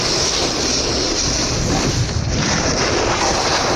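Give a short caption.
Snowboard sliding and scraping over icy, hard-packed snow at speed, a loud steady hiss that eases briefly a couple of times, with wind buffeting the action camera's microphone.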